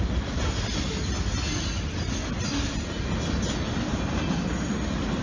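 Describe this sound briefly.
Freight train cars rolling past close by: a steady heavy rumble of steel wheels on rail.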